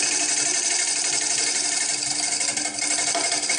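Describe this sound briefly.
Hollowing cutter scraping the inside of a spinning wooden hollow form on a lathe, played back sped up, which turns it into a rapid, high rattling chatter.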